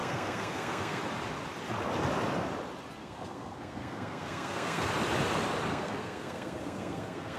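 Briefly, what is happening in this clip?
Small sea waves washing up on a sandy beach.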